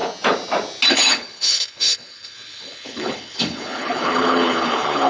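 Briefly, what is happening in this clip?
Metal tools clinking and clanking as they are handled on the steel table of a boring machine, in clusters of sharp knocks.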